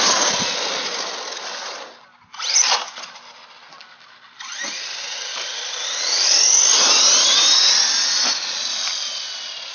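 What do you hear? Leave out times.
Traxxas E-Revo RC monster truck's brushless electric motor whining as it accelerates hard in bursts, the pitch rising with speed.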